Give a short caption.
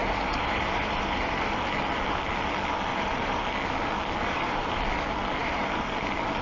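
E-bike ridden uphill on asphalt under motor assist (turbo mode): steady tyre and wind noise with a faint steady whine.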